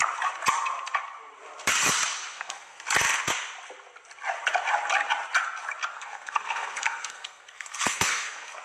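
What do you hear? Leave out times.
Giant panda biting and chewing a fresh bamboo shoot.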